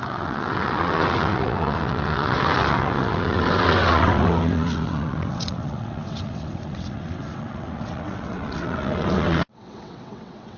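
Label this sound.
vehicle engine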